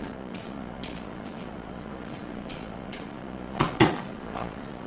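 A carrot peeler scraping the skin off a carrot in faint, short strokes, with two sharp knocks close together about four seconds in.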